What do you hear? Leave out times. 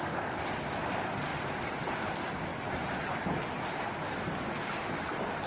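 Hail mixed with heavy rain pelting down onto wet concrete: a loud, steady, dense patter of hailstones and raindrops striking the pavement and puddles.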